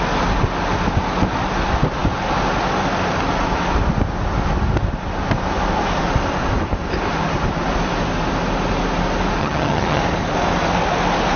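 Steady engine and road noise of a moving vehicle heard from on board, with wind on the microphone.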